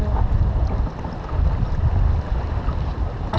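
Wind buffeting the microphone over water rushing past the hull of a sailboat under way, a steady low rumble. A brief sharp sound stands out near the end.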